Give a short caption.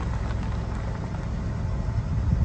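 Car driving on a road, heard from inside the cabin: a low engine and tyre rumble with a hum.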